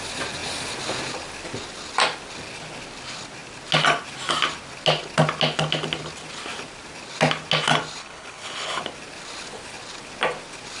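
Knocks and clinks of wood and steel as a wooden chisel rack, its chisels and small wooden hook blocks are handled on a workbench. The clatter comes in separate bursts: once about two seconds in, a cluster a little after that, a pair about seven seconds in, and a last knock near eleven seconds.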